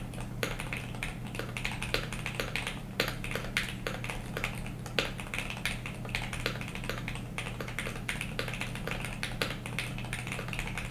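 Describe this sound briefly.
Typing on a custom mechanical keyboard with a GK68XS aluminium case, lubed SP-Star Meteor White switches and dye-sub PBT keycaps: a fast, dense run of keystroke clacks.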